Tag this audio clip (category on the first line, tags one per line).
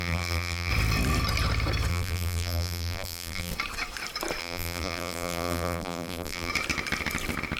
Sound effects > Objects / House appliances
junk
metal
musique-concrete
objet-sonore
acousmatic
Soma
Soundwich